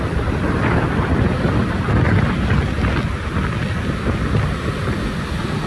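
Wind gusting irregularly against the microphone on the deck of a moving ferry, over the low rumble of the ship underway.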